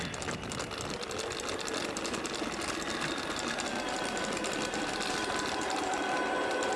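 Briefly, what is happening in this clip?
Gauge 1 garden-railway model train running along the track, its wheels rattling over the rails and growing louder as it comes nearer.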